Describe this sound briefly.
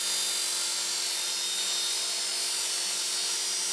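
Work Sharp Ken Onion belt sharpener running on its coarse red abrasive belt, grinding a steel machete blade to shape the edge bevels: a steady motor hum with a hissing grind.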